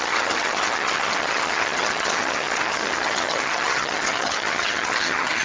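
Audience applauding: steady, dense clapping that dies away near the end.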